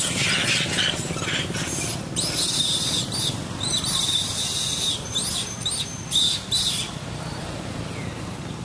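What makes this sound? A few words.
monkey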